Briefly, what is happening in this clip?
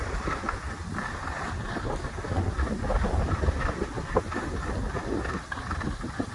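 Wind buffeting the microphone of a camera carried at speed down a groomed ski run, with the irregular hiss and scrape of edges sliding over packed snow.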